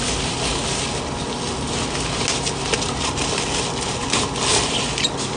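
Plastic bubble wrap rustling and crinkling as it is pulled off a tank, with a few sharp crackles, the loudest about two and a half seconds and four and a half seconds in.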